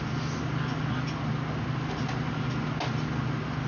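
Inside a V/Line VLocity diesel railcar running along the line: a steady low drone of engine and wheels on rail, with one sharp click about three seconds in.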